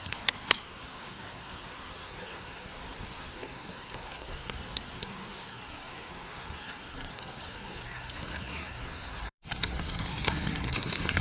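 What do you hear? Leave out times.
Onions and an egg frying in a steel pan over a campfire: a steady sizzle with frequent pops and crackles.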